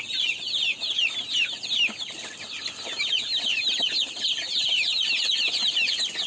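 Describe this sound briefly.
A large flock of young chicks peeping in chorus: many short, high, falling peeps overlapping without pause.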